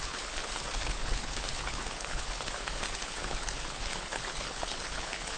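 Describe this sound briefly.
Water drops pattering: many scattered light ticks over an even hiss, as from rain or drip off wet foliage. A low rumble runs steadily underneath.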